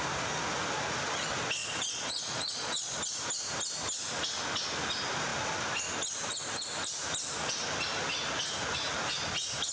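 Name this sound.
monkey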